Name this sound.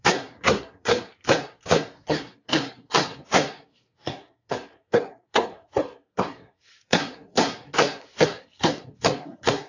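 mallet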